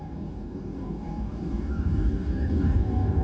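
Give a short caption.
An airliner's CFM56 turbofan engines spool up to takeoff thrust for the takeoff roll, heard from inside the cabin.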